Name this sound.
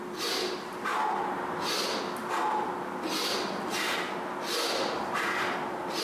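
breathing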